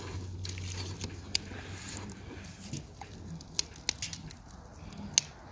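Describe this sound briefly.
Dog crunching roasted chestnuts.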